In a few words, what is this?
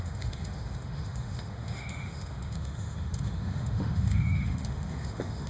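thunder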